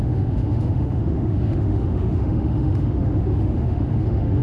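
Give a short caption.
Airbus A350-900's Rolls-Royce Trent XWB engines heard from inside the cabin.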